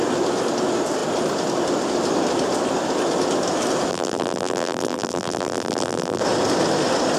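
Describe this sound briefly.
G-scale model train cars rolling past on metal track: a steady rumble and clatter of wheels on the rails, growing slightly louder.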